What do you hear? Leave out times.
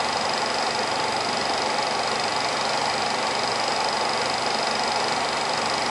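Home-movie film projector running.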